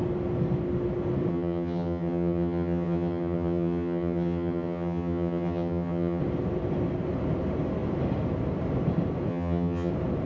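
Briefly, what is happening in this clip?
Diesel railcar running at steady speed, heard from inside the passenger cabin: a continuous rumble of engine and wheels on rail.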